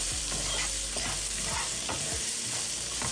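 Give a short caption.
Chopped onions, garlic and green chili sizzling steadily in oil in a frying pan.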